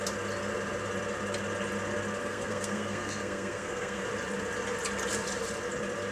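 Potter's wheel spinning with a steady hum while wet clay is centred by hand on it, the water-lubricated clay swishing and rubbing under the hands.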